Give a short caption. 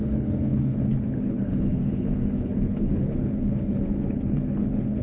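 Kobelco SK250-8 excavator's diesel engine running steadily under load while the arm and bucket dig, with a hydraulic whine that rises and falls in pitch several times as the arm and bucket move.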